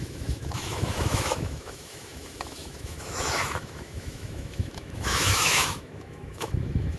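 Hands squeezing and crumbling gritty clay-soil with small stones in a bucket: crunchy rustling and grains pattering down in three swells, the loudest about five and a half seconds in, over a low rumble.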